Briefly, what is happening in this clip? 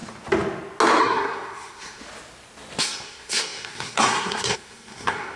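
Knocks and clunks of a small shop vacuum and its hose being handled and lifted up onto a tractor's steps.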